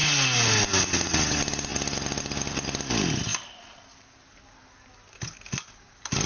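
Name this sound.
brush cutter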